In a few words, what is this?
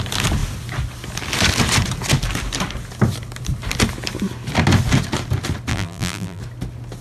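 newspaper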